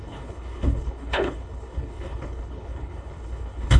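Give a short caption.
A few light, separate clicks and taps from handling a plastic wire-harness connector and its cable inside an opened metal network-switch chassis.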